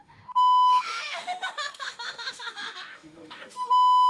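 Two short, loud, steady beeps, about half a second each, of the broadcast test tone that goes with TV colour bars, edited in as a comic cut; between them, young women talking excitedly and laughing.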